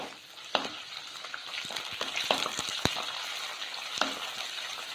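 Garlic cloves, curry leaves and a dried red chilli sizzling in hot oil in an earthenware pot as they are stirred with a wooden spoon. A steady hiss of frying is broken by a few sharp clicks and pops.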